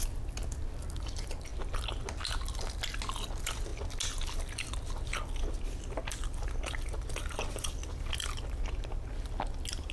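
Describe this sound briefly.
Close-up crunching and chewing of crispy deep-fried pork belly (lechon kawali), its crackling skin giving many short sharp crunches.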